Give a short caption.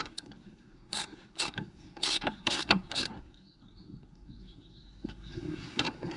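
Socket ratchet wrench clicking as a bolt on a motorcycle's crash-bar bracket is turned, in two runs of quick, uneven clicks.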